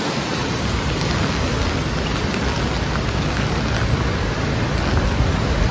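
Heavy storm rain falling steadily, with a low rumble underneath.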